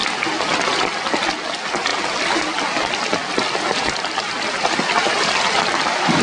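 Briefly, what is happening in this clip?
Steady rain, a dense patter of drops hitting surfaces.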